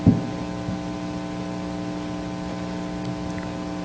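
Steady electrical mains hum through the microphone and sound system, with one brief low thump shortly after the start.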